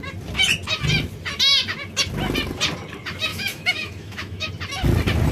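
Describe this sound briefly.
Small caged finches chirping and calling.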